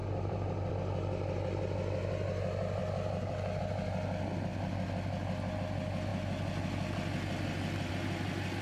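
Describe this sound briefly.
Straight-piped 6.6-litre LMM Duramax V8 turbo-diesel idling steadily, its tone shifting slowly.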